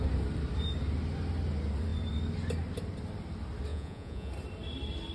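Steel spatula scraping chickpeas across a large iron griddle, with a few short squeaks and clicks, over a steady low rumble of engines. A steady high tone starts about four and a half seconds in.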